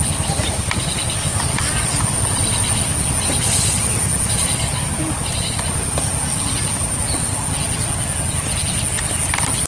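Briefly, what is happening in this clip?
Outdoor rural ambience: a steady high-pitched insect drone over a low rumble.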